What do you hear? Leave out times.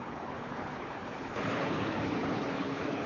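Road traffic.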